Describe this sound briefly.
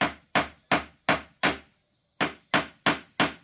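Hand tools working wood.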